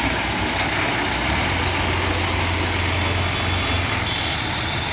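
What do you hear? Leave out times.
Diesel engine of an Escort Hydra pick-and-carry crane running as the crane drives past.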